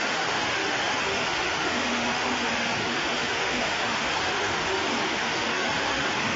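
Monster truck engine running hard, very loud and steady throughout.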